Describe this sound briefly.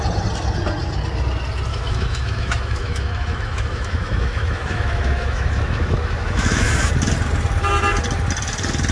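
Diesel engines of farm machinery (a forage harvester and a tractor) running steadily with a low drone.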